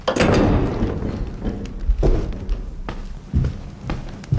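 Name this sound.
footsteps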